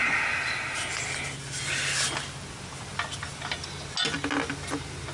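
Light metal clicks and rubbing of a wrench being worked on an exhaust oxygen sensor in a tight space, with scattered clicks and one sharper click about four seconds in, over a faint steady low hum.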